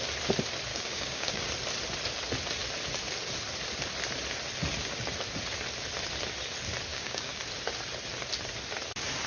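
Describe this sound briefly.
Steady hiss of light rain falling, with faint scattered drops ticking.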